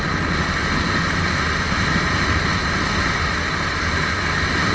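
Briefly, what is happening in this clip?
Lifan KPR150 motorcycle engine running hard at high speed, under a heavy steady rush of wind over the camera.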